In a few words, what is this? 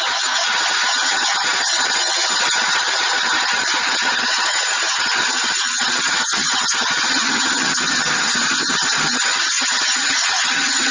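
electric drill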